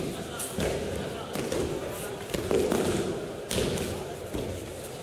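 Several dull thuds of bodies and feet landing on mats from aikido throws and breakfalls, irregularly spaced, the loudest around the middle, over background chatter in a large echoing hall.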